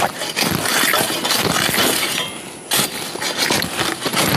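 Steel digging fork worked into hard, drought-dried soil: tines scraping and clinking in the dirt, with a sharp knock about three seconds in.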